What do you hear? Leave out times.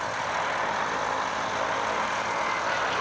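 P-51 Mustang's supercharged Rolls-Royce Merlin V12 engine running at high power as the plane takes off and climbs: a steady engine drone with a faint whine that drops slightly in pitch.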